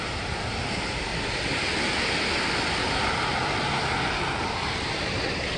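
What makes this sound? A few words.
waves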